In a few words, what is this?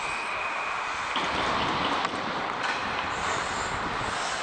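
whistle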